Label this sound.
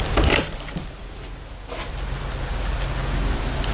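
door latch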